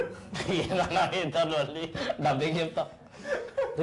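Men chuckling and laughing, mixed with a few spoken words.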